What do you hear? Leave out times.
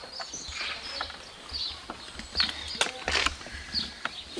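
Small clicks and taps of a hand screwdriver and fingers working the screws and plastic of a door-mirror guard, with birds chirping in the background.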